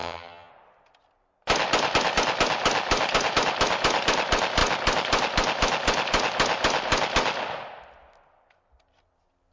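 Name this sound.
rifle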